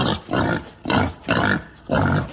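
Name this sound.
wild boar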